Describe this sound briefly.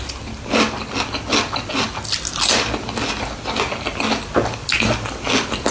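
Close-up eating sounds of goat trotters (mutton paya) being chewed and bitten: a long run of short clicks and crunches.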